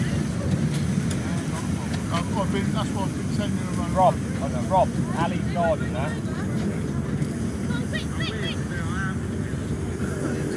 Amnerfield Railway, Amners Farm, Burghfield, UK - Miniature steam trains
This is the sound of the completely charming miniature railway at Amners Farm. A tiny bell signals for trains to go, and then miniature engines, waiting in the sidings, head off with a tiny toot-toot. The engines are powerful enough to power two little cars on which the public can sit, and the driver sits in front of the tiny train, shoveling tiny pieces of coal into the tiny fire that powers the tiny engine.
Burghfield, Reading, UK, 6 May 2017, ~13:00